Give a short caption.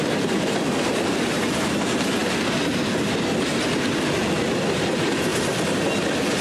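Freight train of covered hopper cars rolling past close by: a loud, steady rumble of steel wheels on the rails.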